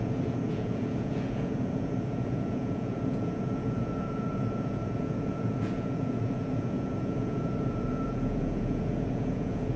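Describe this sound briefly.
Steady mechanical hum.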